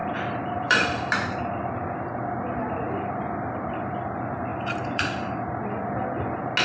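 A serving spoon clinking sharply against a ceramic plate about five times as biryani is served onto it, over a steady background hum.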